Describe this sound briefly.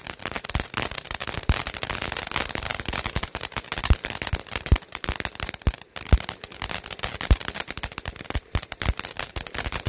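Standard Fireworks Emoji Fountain ground fountain firing.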